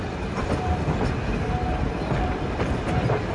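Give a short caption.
Passenger carriages of a steam train running over jointed track, heard from an open carriage window: a steady rumble with wheels clattering over the rail joints. Brief high squeals from the wheel flanges recur several times as the train takes tight curves.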